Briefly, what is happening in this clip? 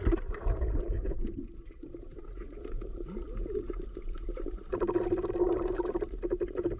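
Water sloshing and bubbling, much of it heard through a camera held underwater, so it sounds muffled and rumbling as swimmers move around it.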